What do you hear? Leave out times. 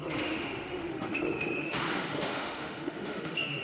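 Badminton rally: the sharp smacks of rackets hitting the shuttlecock several times, with short high squeaks of shoes on the court floor, over background crowd chatter in a large echoing hall.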